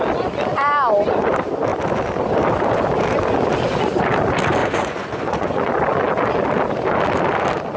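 Heavy sea surf churning and crashing into a rocky inlet, a loud continuous wash of water mixed with wind buffeting the microphone. About half a second in, a short high call slides down in pitch.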